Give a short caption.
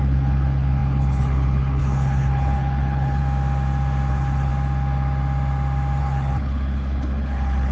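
Kubota compact tractor's diesel engine running steadily while it works a backhoe, with a higher whine that cuts in and out repeatedly.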